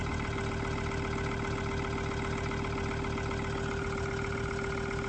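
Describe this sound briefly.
Ford Ranger 3.2 five-cylinder diesel engine idling with a steady clatter, heard up close at the coolant expansion tank, which the owner says is noisy from combustion gas escaping past the cylinder head into the cooling system. He takes this for a head that needed skimming, not air pockets.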